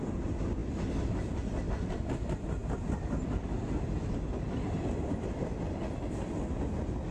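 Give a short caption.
Freight train of covered hopper cars rolling past close by: a steady, loud rumble of steel wheels on rail, with many quick small clicks and knocks.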